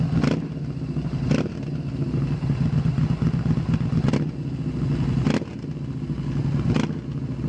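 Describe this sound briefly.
Yamaha Bolt 950's air-cooled V-twin running through a custom slip-on exhaust with a deep, heavy bass note, blipped on the throttle again and again.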